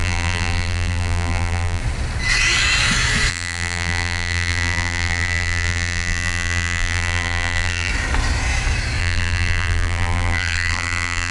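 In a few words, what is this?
RC airplane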